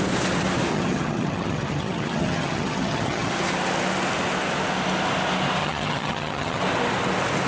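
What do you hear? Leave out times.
Wind buffeting the microphone over water washing against the shore, with a steady low machinery hum underneath.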